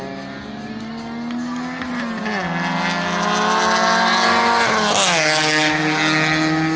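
A car's engine accelerating hard on a race track. Its pitch climbs and drops sharply twice as it shifts up through the gears, and it grows louder to a peak about four and a half seconds in, then holds a steadier note.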